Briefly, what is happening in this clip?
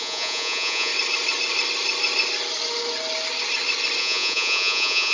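Band saw cutting lengthwise through a thick bark-edged wood slab: a steady whine of several tones that rises and falls in level as the wood is fed, dipping briefly a few times.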